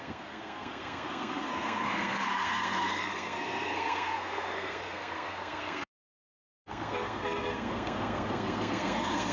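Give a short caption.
Three intercity buses passing on a highway one after another, each swelling as it goes by and fading, with multi-tone 'telolet' air horns sounding. Each pass cuts off abruptly, with a brief silence between them.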